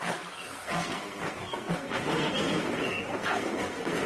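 Steam locomotive working a train, its exhaust chuffing in slow beats of about one and a half a second, heard from the brake van at the rear. Short bird chirps come between the beats.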